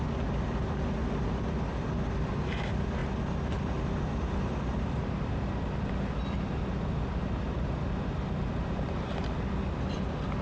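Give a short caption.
Truck mixer's diesel engine running steadily while the hydraulic telescopic chute swings and lowers.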